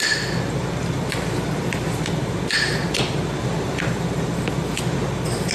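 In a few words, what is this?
clicks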